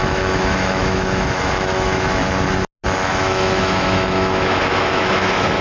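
Pterodactyl Ascender II ultralight's engine and pusher propeller droning steadily in flight, over an even rushing noise. The sound drops out completely for an instant about two and a half seconds in.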